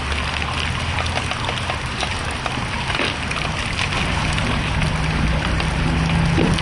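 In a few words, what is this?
paper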